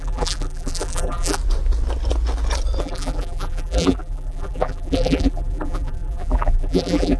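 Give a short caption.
Close-miked eating: crisp crunching bites and chewing of a fried beef pie, with sips of soup drunk from a glass bowl, in irregular sharp crackles.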